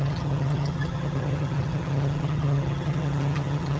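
Peterbilt 579 semi-truck driving slowly, its diesel engine a steady low drone inside the cab.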